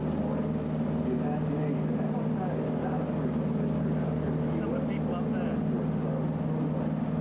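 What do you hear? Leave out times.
A boat engine running steadily, a constant low hum with a few unchanging tones.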